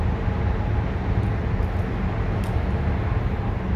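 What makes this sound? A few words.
machinery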